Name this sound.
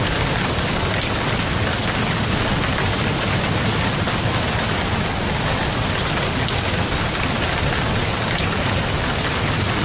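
rain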